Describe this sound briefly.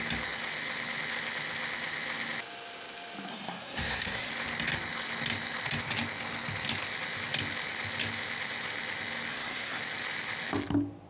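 Plastic Lego Technic gear train whirring as an electric motor turns it, with frequent sharp clicks and clacks of plastic gears and beams being pushed into place by hand.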